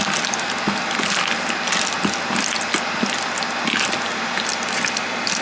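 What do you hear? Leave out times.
Wet squelching and sticky smacking of hands mixing sliced raw squid in a thick sauce in a stainless steel bowl.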